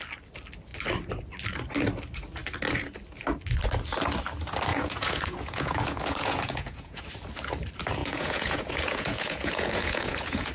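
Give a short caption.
A dog crunching and chewing small hard baked cookie bites eaten from a gloved hand, with a foil-lined plastic snack bag crinkling as it is handled.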